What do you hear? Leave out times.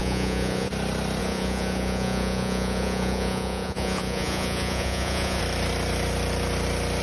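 Pressure washer running steadily, its motor hum under the hiss of foam spraying from a foam cannon.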